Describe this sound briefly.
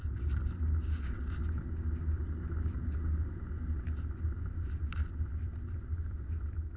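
Airbus A320 landing heard from inside the cabin.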